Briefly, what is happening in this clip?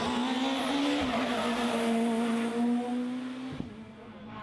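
Rally cars driven flat out one after another, engines revving hard and sweeping up and down in pitch through gear changes.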